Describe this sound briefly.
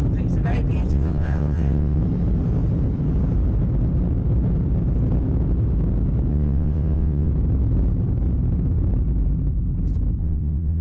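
Loud, steady low road and engine rumble inside a moving car's cabin.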